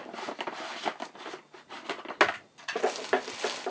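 A plastic screw lid is turned off a watertight container, then plastic wrapping rustles and crinkles as packed items are pulled out, with a string of small clicks and knocks.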